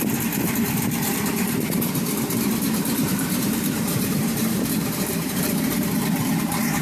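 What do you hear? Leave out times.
1929 Ford Model A roadster pickup's four-cylinder engine idling steadily.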